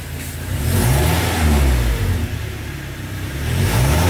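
Toyota Innova's petrol engine blipped twice from idle with one plug-in iForce unit fitted. The pitch rises about a second in and falls back, then rises again near the end. The revving is judged lighter with the unit plugged in.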